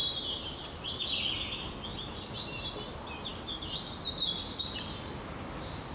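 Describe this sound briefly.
Small songbirds singing and chirping in quick phrases of high twittering notes, coming and going throughout, over a steady background hiss.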